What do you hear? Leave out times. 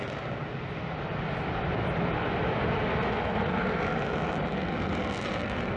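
F-35 fighter jet flying a low pass.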